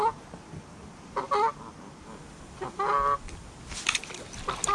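Geese honking across the water: three short calls, the third longer. A few sharp clicks follow near the end.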